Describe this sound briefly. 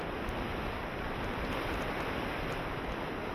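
Airflow rushing over the on-board camera of an RC glider in flight, a dense steady rush of wind noise.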